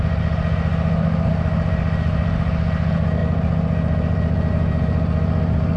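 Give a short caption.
Zero-turn mower's small engine running steadily.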